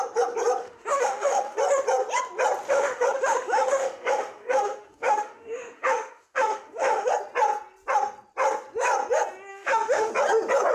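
Several dogs barking continuously in a loud, overlapping chorus, with short lulls about six and a half and nine and a half seconds in.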